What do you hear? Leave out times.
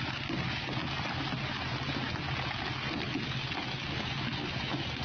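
Pole-and-line tuna fishing boat under way: its engine running with a steady low hum, over the rush of water along the hull.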